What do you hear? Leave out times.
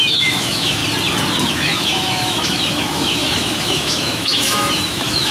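Birds calling: a rapid, steady run of short, high, falling chirps, with chickens clucking.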